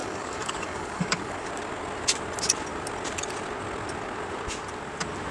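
A few light, sharp metal clicks and clinks of a wheel bearing and a long metal tool being handled at the hub of a spoked motorcycle wheel, over a steady background hum.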